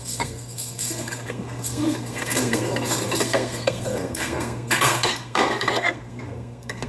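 Metal chopsticks clinking and scraping against a black pot and metal dishes, with a louder clatter of several strikes about four and a half seconds in. A steady low hum runs underneath.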